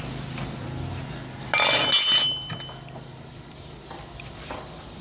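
Steel hand tools clanking on a concrete floor: two sharp metal clanks about half a second apart, about one and a half seconds in, each with a brief high ringing.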